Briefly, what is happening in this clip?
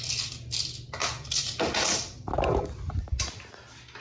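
Clicks, taps and knocks of small objects being handled at a bathroom cabinet.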